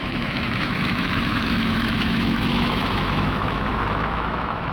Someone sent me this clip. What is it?
Sound effects > Vehicles
seat ibiza
Car, field-recording, Tampere